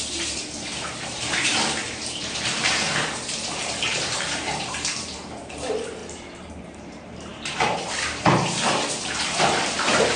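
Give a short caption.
Water sloshing and splashing in a plastic basin as a toy doll is washed by hand.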